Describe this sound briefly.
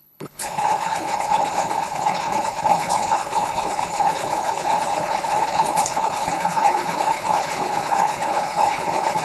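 Timberkits wooden automata running, their mechanisms giving a steady whirring whine.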